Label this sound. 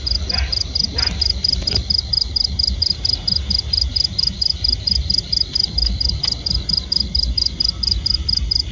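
cricket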